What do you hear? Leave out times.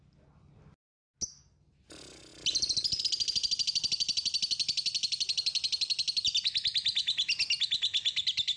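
Fischer's lovebird singing a long, rapid chattering trill, the continuous 'ngekek' that lovebird keepers prize.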